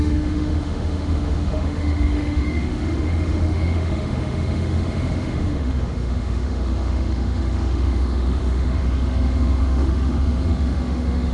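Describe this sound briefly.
Interior sound of a 2005 MAN 15.220 bus's rear-mounted diesel engine and driveline under way, heard from inside the cabin: a steady low rumble with a whine that climbs in pitch as the bus gathers speed, a few times over.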